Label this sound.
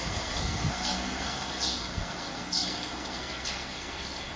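dog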